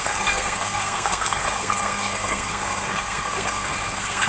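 Pot of spiced water heating on a stove turned up high: a steady hiss of the flame and the warming water, not yet at a full boil, with a sharp click right at the start.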